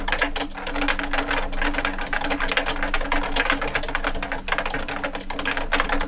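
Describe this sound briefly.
Continuous fast typing on a JUKI Celavi FK212-JS keyboard with Topre Hipro switches and 25 g domes, a dense run of soft key clacks.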